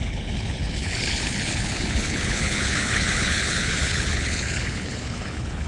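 Wind buffeting the microphone as a steady low rumble, with a rushing hiss that swells and fades over about four seconds in the middle.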